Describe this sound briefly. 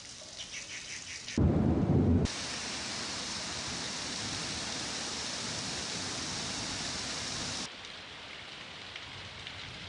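Heavy rain falling on a pond and on leafy plants, a steady hiss that jumps abruptly louder or quieter several times as clips change.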